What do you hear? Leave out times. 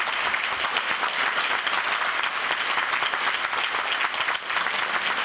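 Concert audience applauding steadily, a dense, even clapping with no break.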